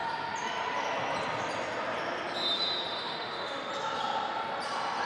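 Live sound of a basketball game on an indoor gym court: the ball bouncing and players moving, with scattered short high squeaks, echoing in the hall.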